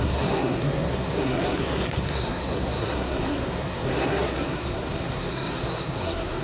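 Crickets chirping at night: short high-pitched pulses in groups of two or three, repeating every couple of seconds, over a faint steady low hum.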